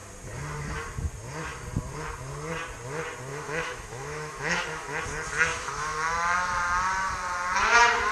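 Snowmobile engine running, its pitch rising and falling again and again, with a higher wavering whine building near the end.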